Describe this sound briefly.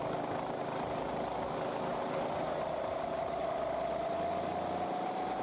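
Phatmoto hybrid motorized bike, with a 48 V rear electric hub motor, riding along the road.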